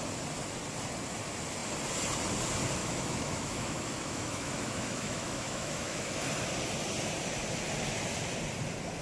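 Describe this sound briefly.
Sea surf breaking and washing up over sand and rocks, a steady wash of noise that swells a little as waves come in.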